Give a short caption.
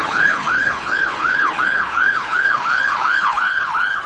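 Emergency vehicle siren: three slow rising-and-falling wails.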